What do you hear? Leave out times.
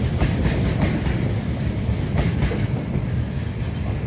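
Taki oil tank wagons of a freight train rolling past, their wheels clicking over the rail joints in a clickety-clack with a heavy rumble underneath. The sound fades steadily as the tail wagon passes and the train moves away.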